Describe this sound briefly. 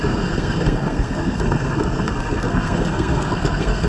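Steady, muffled underwater noise picked up by a diver's camera in its housing: a low rumble and hiss with a few faint scattered clicks.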